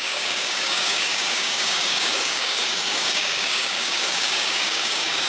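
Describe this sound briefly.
Pet food production line machinery running.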